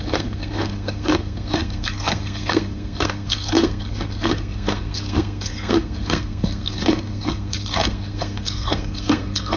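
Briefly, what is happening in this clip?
Hard ice being bitten and chewed.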